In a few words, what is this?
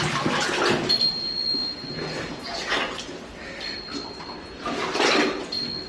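wading footsteps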